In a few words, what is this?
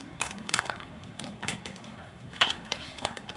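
paper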